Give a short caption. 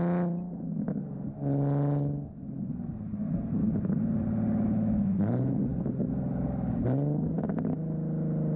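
Nissan 370Z's 3.7-litre V6 running through a Tomei Expreme Ti titanium exhaust. The revs fall away.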